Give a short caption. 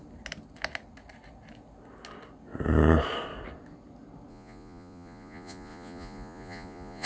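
Small, scattered clicks and ticks of servo wire plug connectors being handled and pushed onto the header pins of a servo driver board.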